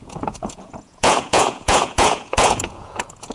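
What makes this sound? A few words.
pistol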